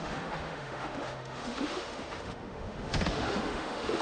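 Small sea waves washing and splashing against shoreline rocks, with a sharp click about two and a half seconds in.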